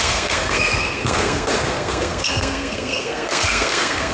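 Badminton rally: rackets strike the shuttlecock with several sharp cracks, roughly a second apart, while court shoes squeak and thud on the sports-hall court mat.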